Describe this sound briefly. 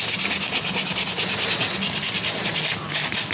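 Rustling and scratching from hands working a glued rope wig base on a doll's head, with irregular small clicks throughout, over a faint steady low hum.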